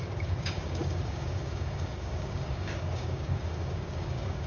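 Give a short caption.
Tortilla wraps sizzling steadily in a frying pan over a gas burner, under a constant low rumble.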